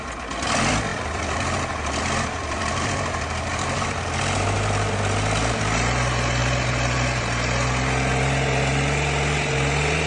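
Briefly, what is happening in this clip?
Bare turbocharged inline diesel engine running.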